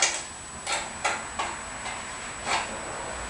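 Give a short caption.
Irregular light clicks and clinks from hand work at the rear brake's bleeder: tools and fittings handled while the brakes are bled. There are about twenty short taps.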